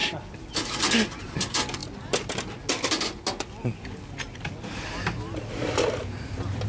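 Voices of people talking nearby at an outdoor market, broken by several short, loud, hissy bursts close to the microphone in the first half.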